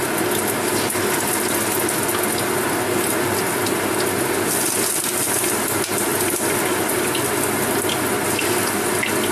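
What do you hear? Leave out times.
Marinated fish fillet strips deep-frying in hot oil in a wok: a steady sizzle full of small crackles.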